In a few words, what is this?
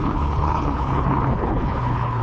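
motorcycle engine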